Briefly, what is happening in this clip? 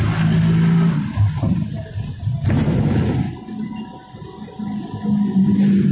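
Diesel engine of an AYCO-bodied Mercedes-Benz bus, heard from inside the passenger cabin, pulling the bus along under load.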